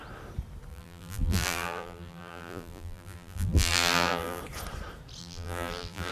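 A man breathing out heavily through his mouth as he works through a dumbbell windmill exercise, one breathy rush about every two seconds, with a faint steady background between breaths.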